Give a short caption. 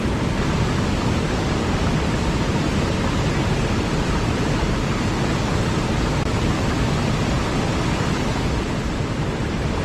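Small forest waterfall cascading over boulders into a pool: a steady, unbroken rush of falling water.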